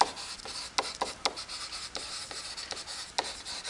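Stylus writing on a tablet screen: faint scratching of pen strokes broken by a few sharp taps as the tip meets the surface.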